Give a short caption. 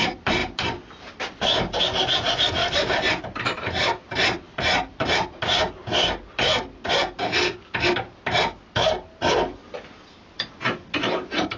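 Hand file rasping across buffalo horn, shaping the nose of a walking-stick handle.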